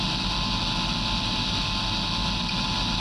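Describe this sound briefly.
Areal Technology MD2085 2.5-inch hard drive with glass platters, spinning at about 3000 rpm: a steady whine over a constant hum.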